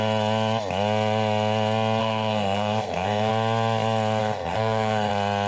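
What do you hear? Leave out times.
Stihl two-stroke chainsaw cutting through a teak log at full throttle.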